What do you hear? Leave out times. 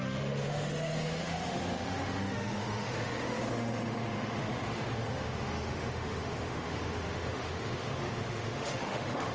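Engines of classic and muscle cars running as the cars cruise slowly past one after another, their pitch rising and falling as they pass and rev.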